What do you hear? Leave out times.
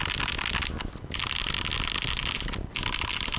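Typing on a KFE CE custom mechanical keyboard with lubed and filmed Cherry MX Black Hyperglide linear switches, a polycarbonate plate and GMK keycaps.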